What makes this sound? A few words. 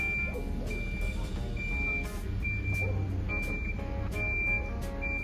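reversing alarm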